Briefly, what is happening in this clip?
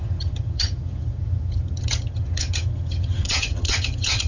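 Sharp metallic clicks from the action of a hand-worked Ruger Security Six .357 Magnum revolver: a few scattered clicks.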